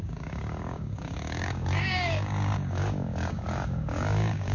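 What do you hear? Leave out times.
Steady engine and road rumble of a vehicle climbing a rutted dirt trail, heard from its open back, with a dirt bike's engine running close behind. Voices call out now and then over it.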